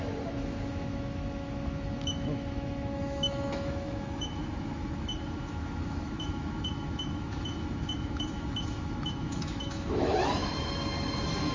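Haas TL3 CNC lathe spindle running, with a steady whine from its drive. A run of light ticks comes midway. About ten and a half seconds in, the whine rises quickly in pitch and settles higher as the spindle speeds up.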